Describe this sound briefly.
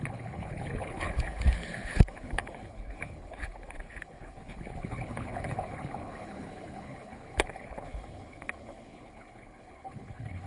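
Scuba diver's regulator breathing heard underwater through a camera housing.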